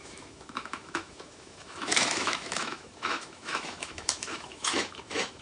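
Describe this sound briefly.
Crunching and chewing of hard, dry potato sticks, with a crisp packet crinkling as a hand goes into it.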